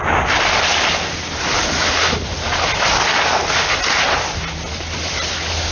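Wind buffeting the microphone while skiing downhill, with the skis hissing and scraping over the snow through the turns, swelling and fading as he carves.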